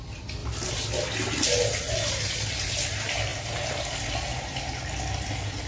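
Soapy water sloshing and trickling in a basin as a hand dips and works in it, a steady watery hiss.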